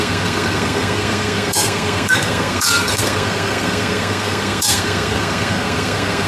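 Metal spatula knocking against the side of a stainless steel wok while stirring Chinese cabbage, about five sharp clinks with the loudest a little past two and a half seconds in, ringing briefly. A steady low hum runs underneath.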